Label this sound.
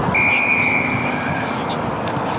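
whistle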